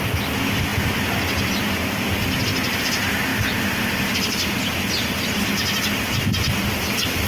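Black cat meowing, a string of short, high calls through the middle and latter part, with a brief low rumble of wind on the microphone.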